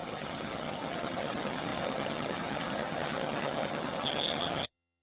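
A boat engine running steadily at idle, with a short high beep near the end.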